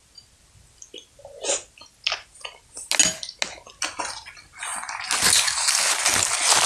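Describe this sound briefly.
Close-miked eating of solyanka soup: scattered wet chewing and mouth sounds with occasional light clicks of a metal spoon.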